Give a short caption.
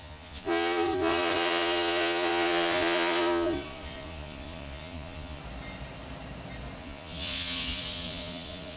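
A GE AC44CW diesel locomotive's multi-chime air horn sounds a string of short and long blasts as the train approaches.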